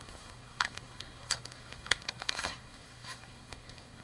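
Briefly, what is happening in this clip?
Small plastic clicks and handling rustles from a Canon PowerShot SX230 HS compact camera as an SD card and battery are pushed into its spring-loaded compartment.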